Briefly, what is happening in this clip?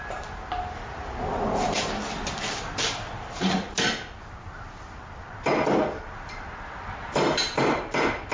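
Hammer blows on a small steel bar, straightening the bent automatic-shutoff bar of a horizontal band saw: a few single blows.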